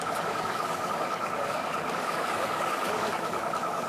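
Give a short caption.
Whale-watching boat's engine idling with a steady high whine over a hiss of water.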